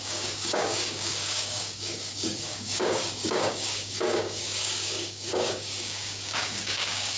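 Handheld whiteboard eraser (duster) wiping marker off a whiteboard: a dozen or so irregular rubbing swipes, roughly one or two a second.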